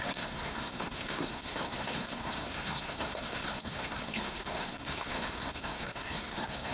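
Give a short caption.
Rain pattering: a steady patter of many small drops ticking, with a few louder single ticks now and then.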